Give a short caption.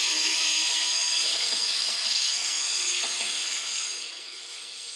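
JR West 227 series 'Red Wing' electric multiple unit pulling out of the station and passing close by, its wheels squealing high and steady on curved track and clacking over points and rail joints.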